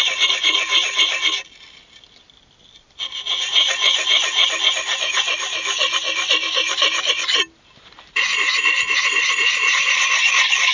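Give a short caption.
An axe blade being sharpened by hand with a small hand-held sharpener: rapid scraping strokes in three runs, broken by two short pauses.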